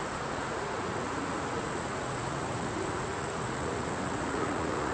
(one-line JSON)
{"title": "Unnamed Road, Тульская обл., Россия - In the grass", "date": "2020-09-13 14:55:00", "description": "You can hear insects and plants making sounds in the grass, trees rustling their leaves, and the wind blowing. At the very end, you can hear the hum of an airplane.", "latitude": "54.82", "longitude": "37.28", "altitude": "127", "timezone": "Europe/Moscow"}